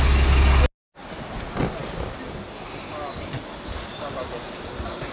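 A bus engine idling with a loud, steady low hum that cuts off abruptly about half a second in. A much quieter outdoor background follows, with only faint scattered sounds.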